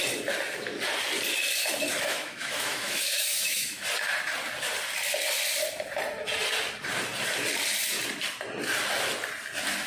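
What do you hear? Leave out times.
Dry roasted lentils and dried red chillies being swept by hand off a steel plate into a steel mixer-grinder jar: grains sliding, scraping and rattling against the metal, coming and going unevenly.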